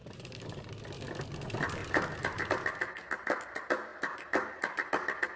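Rapid, irregular clicking or tapping that fades in from near silence and grows louder, roughly three to four clicks a second.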